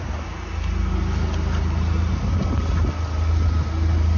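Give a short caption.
Propane forklift engine running as the truck drives up with a loaded pallet, its low hum growing louder as it nears, with a few knocks.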